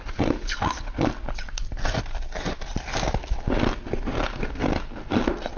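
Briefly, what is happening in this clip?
Close-miked biting and chewing of finely crushed ice packed into a lump.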